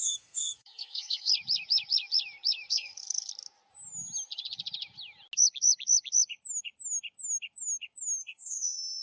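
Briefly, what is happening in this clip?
Tree pipit singing: a series of phrases, each a quick run of repeated notes or a trill, some made of high notes that slide downward, with short pauses between phrases.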